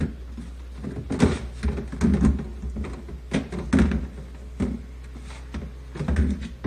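Plastic freezer basket of a Bosch refrigerator being handled on its drawer rails: irregular knocks and clatters of plastic against the drawer frame, with the loudest rattle near the end as the basket is lifted up out of the drawer.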